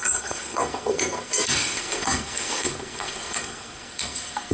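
Steel gear parts of a Turbo 400 automatic transmission clicking and clinking as the sun gear is slid down the main shaft and worked onto its splines in the output carrier: a run of irregular metallic clicks and knocks.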